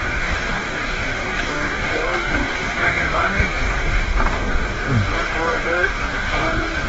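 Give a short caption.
River water running steadily over rocks, with faint, indistinct talking throughout.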